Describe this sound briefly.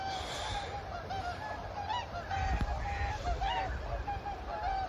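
A flock of swans calling: a continuous stream of short honking calls, several overlapping.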